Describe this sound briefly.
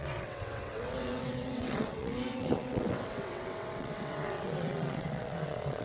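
Several snowmobile engines revving, their pitch rising and falling again and again with the throttle as the sleds climb and turn in deep snow.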